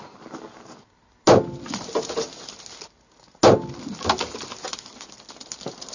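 Two .223 rifle shots from an AR-style rifle, about two seconds apart, each dying away over about a second.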